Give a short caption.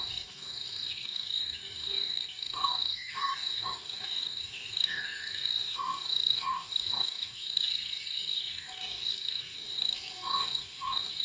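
Crickets chirring in a fast, steady pulse.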